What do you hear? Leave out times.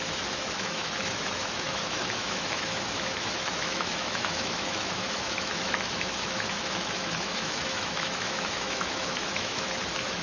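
Steady rain, with small drop ticks through an even hiss. A faint steady mid-pitched tone runs beneath it.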